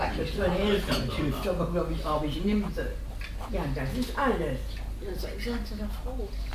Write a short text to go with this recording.
conversations of older women in the afternoon, project: : resonanzen - neanderland - social ambiences/ listen to the people - in & outdoor nearfield recordings